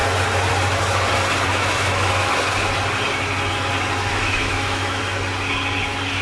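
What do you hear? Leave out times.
KiHa 20 diesel railcar moving away, its DMH17 diesel engine giving a steady low drone that fades gradually as the car draws off.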